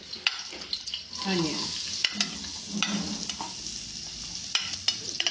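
Chopped onions frying in hot oil with cumin in an aluminium pressure cooker, a steady sizzle that grows stronger once they go in, about a second in. A steel ladle stirring them clinks sharply against the pot several times.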